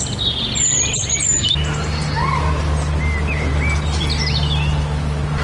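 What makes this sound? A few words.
bird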